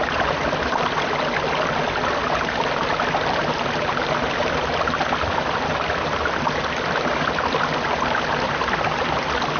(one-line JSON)
{"title": "Coleton Fishacre - 2012-09-19 Coleton Fishacre stream", "date": "2012-09-19 12:45:00", "description": "Recorded in 2012. A small stream running through the grounds of Coleton Fishacre, with the sounds of occasional inquisitive insects.", "latitude": "50.35", "longitude": "-3.53", "altitude": "87", "timezone": "Europe/London"}